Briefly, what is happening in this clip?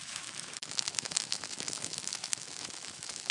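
Birch-bark tinder cylinder packed with resin and birch shavings burning in open flame, crackling with rapid small pops.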